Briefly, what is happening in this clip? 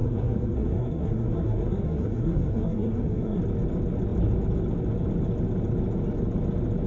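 Log truck's heavy diesel engine idling steadily, a constant low drone that does not change.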